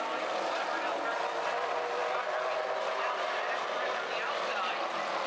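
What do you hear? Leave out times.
A pack of late model stock car V8 engines running at race speed, the pitch rising and falling as car after car passes close by.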